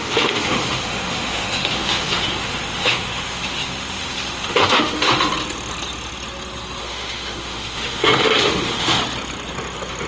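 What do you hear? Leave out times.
Crawler excavator's diesel engine running steadily while the machine digs and loads sand. Four louder noisy bursts of scraping and pouring sand rise over the engine as the bucket works.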